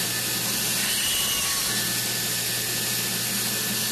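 Electric woodworking machine running steadily: an even hiss over a low, constant hum.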